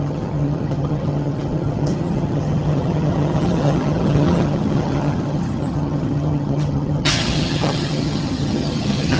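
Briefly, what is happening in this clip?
Volvo 7000A articulated city bus under way.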